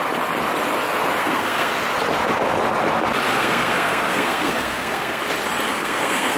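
Wind buffeting the microphone: a steady rushing noise that grows louder near the end.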